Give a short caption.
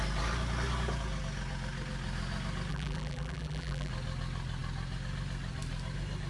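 Off-road 4x4's engine running steadily at low revs.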